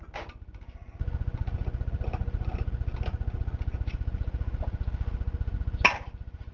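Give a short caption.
Ratchet wrench clicking and metal-on-metal knocks as torqued-down bolts are worked loose on a Ford C4 transmission case.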